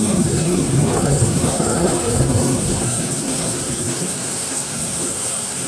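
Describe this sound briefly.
Heavy rain pouring with a steady hiss, and two claps of thunder.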